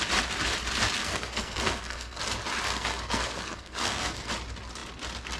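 Plastic zip-top bag crinkling as it is pressed and handled, with crushed corn flake breading rustling inside around the catfish fillets. The crackling is dense and continuous, then thins out about three and a half seconds in.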